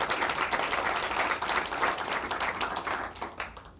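Audience applauding, many hands clapping, dying away near the end.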